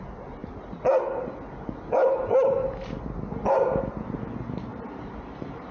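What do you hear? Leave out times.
A dog barking.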